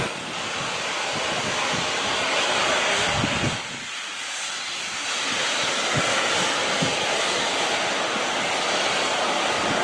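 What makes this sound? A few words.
steam locomotive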